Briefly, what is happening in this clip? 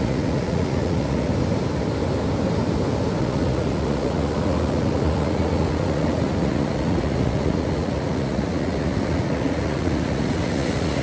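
Heavy Indian Ocean surf breaking and rolling onto a beach, a steady, continuous wash of waves.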